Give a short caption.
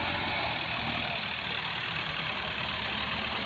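Diesel farm tractor engines running under load as the tractors push soil with front blades. The engine noise swells and eases as they work.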